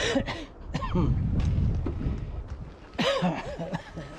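A man coughing and clearing his throat: a sharp cough at the start and another about three seconds in, with short throaty voice sounds between.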